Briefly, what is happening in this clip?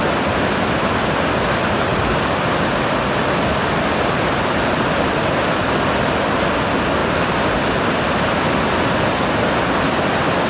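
Fast glacial-meltwater whitewater rushing over a rocky riverbed: a steady, unbroken rushing noise.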